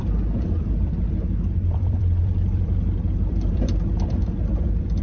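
Chevrolet Camaro heard from inside its stripped cabin while driving: a steady engine and road rumble that swells briefly about one and a half seconds in. A few light clicks and rattles come near the end.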